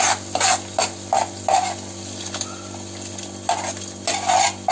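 A metal spoon scraping and clinking against a metal pan as a thick paste sauce is scraped out into a soup pot. There are two runs of short scrapes, with a pause of about two seconds between them.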